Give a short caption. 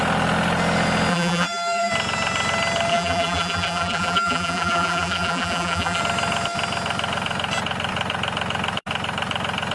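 A steady engine-like drone running throughout, cutting out sharply for an instant several times, with a couple of short rises in pitch.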